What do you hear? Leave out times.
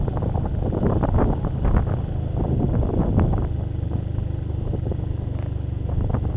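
Honda Magna motorcycle's V4 engine running steadily on the move, with wind buffeting the microphone in repeated gusts.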